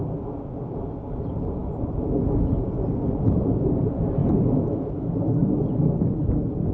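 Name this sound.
thunder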